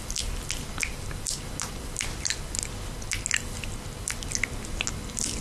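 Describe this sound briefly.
Close-miked ASMR mouth sounds.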